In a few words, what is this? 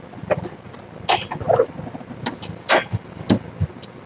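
kittens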